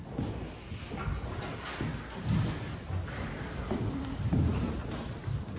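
Slow footsteps of a person walking across a wooden floor, a series of uneven low thuds with light clicks about one to two a second.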